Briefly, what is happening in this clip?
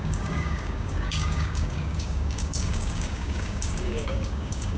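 Water dripping and splattering irregularly onto a tiled balcony, washed down from the balcony above.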